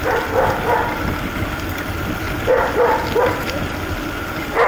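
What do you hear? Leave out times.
Steady wind and road noise from riding a bicycle along an asphalt road.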